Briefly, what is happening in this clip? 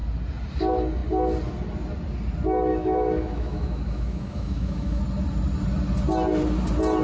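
CSX diesel freight locomotive's multi-chime air horn sounding three pairs of short blasts.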